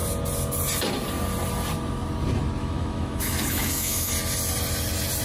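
A motor running steadily with an even hum and a hiss over it, and a sharp tick about a second in.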